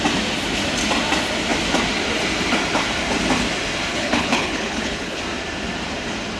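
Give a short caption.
The eight-cylinder English Electric diesel engine of a CP 1400-class shunting locomotive running steadily.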